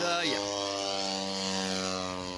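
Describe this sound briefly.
Radio-controlled model airplane's engine and propeller running steadily in flight, its pitch rising and falling as the plane flies past and turns.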